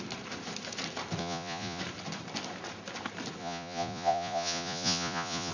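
Hoofbeats of a pony trotting and cantering on soft indoor-arena footing: a steady, rhythmic run of dull thuds.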